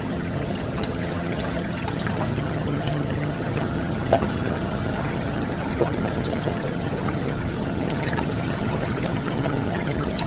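A small wooden river boat's engine running steadily as the boat moves at speed, a low drone under water rushing and splashing at the bow. A few short sharp clicks, the loudest about halfway through.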